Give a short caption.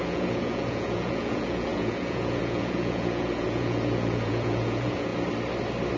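Electric fan running close by with a steady hum.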